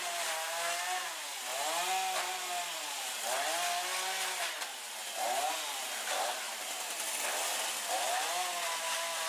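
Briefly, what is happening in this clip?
Black Max gas chainsaw with a 16-inch bar cutting into cardboard-and-plastic toy boxes.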